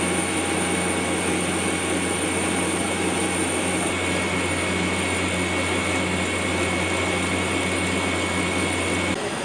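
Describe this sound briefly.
Steady drone of flight-line machinery at a parked cargo aircraft: a low hum with a thin high whine.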